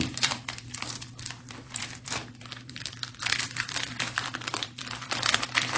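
Plastic packaging of a cross-stitch kit being handled and pulled at while being unwrapped, making many quick, irregular crackles.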